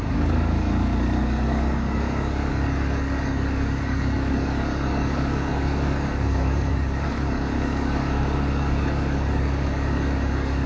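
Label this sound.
motorcycle engine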